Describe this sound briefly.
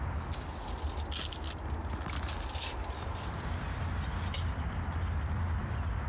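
Food being handled on a table: onions on wooden skewers set down on aluminium foil.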